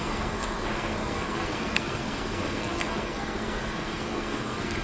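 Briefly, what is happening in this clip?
Steady background noise with a faint hum.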